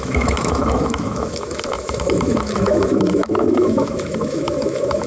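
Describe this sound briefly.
A scuba diver's regulator heard underwater: exhaled air bubbling out in repeated bursts over a steady murky underwater noise.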